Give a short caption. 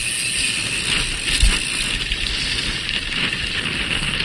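Mountain bike being ridden: a steady rolling hiss of the tyres with the clicking of the drivetrain and freewheel hub.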